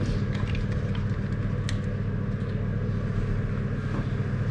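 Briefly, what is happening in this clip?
Steady low electrical hum, with scattered light clicks and knocks from hands handling the plastic bottles on a home-built colour-dispensing rig.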